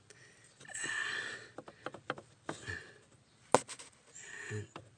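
A few sharp clicks and light knocks from hand work on the clutch pedal pushrod and its retaining clip as they are worked loose, the loudest click a little before four seconds in. Two breathy sniffs come between the clicks.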